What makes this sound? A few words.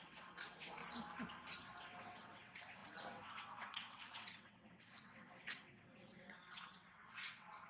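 animal chirps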